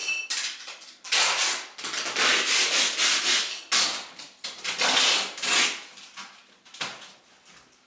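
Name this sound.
packing tape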